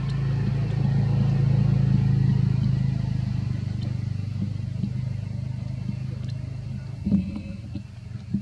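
A motor engine droning steadily, loudest about one and a half seconds in, then fading and dropping away about seven seconds in.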